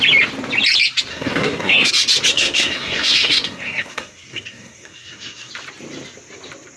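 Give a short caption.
A flock of budgerigars chirping, short high calls overlapping throughout.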